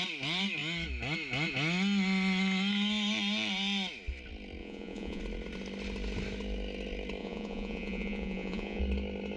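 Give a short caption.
Ported, Insane-O-ized Stihl MS461 two-stroke chainsaw cutting into a tree trunk at full throttle, its pitch sagging and recovering as the chain loads in the cut.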